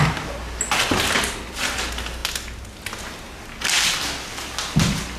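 Crunching and scraping of debris, several noises in a row, the loudest about three and a half seconds in.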